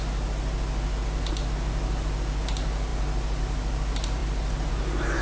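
Four quiet computer mouse clicks, each a quick double click of press and release, about every second and a half, over a faint steady low hum. These are Ctrl+right-clicks extruding new vertices in Blender.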